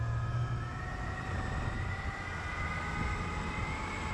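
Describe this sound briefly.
Sur Ron electric dirt bike riding at speed, its electric motor whining and rising in pitch as it accelerates, over a steady rush of wind on the microphone and tyre noise.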